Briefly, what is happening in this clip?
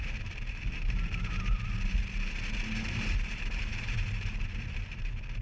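BMW car engine rising and falling in pitch as the car accelerates and slows between cones, under a heavy low wind rumble on a microphone mounted outside the car.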